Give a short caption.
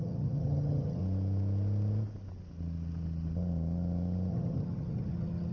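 Tractor's diesel engine working hard as it pulls a muck cart along the road. The engine note holds steady within each gear and steps to a new pitch at each of several gear changes.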